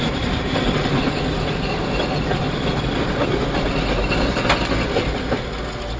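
Steady road and engine rumble of a moving car heard from inside its cabin, with one sharp click about four and a half seconds in.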